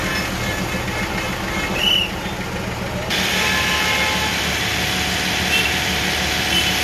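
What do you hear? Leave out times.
Engines running in a busy street that the toy-train tracks share with cars and jeeps, a steady hum, broken by a few short horn toots.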